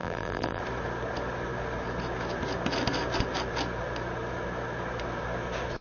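Small metallic clicks and rattles of a steel hex nut being spun by hand onto a freshly cut thread, bunched about three seconds in, over a steady machine hum. The sound cuts off abruptly about a second before the end.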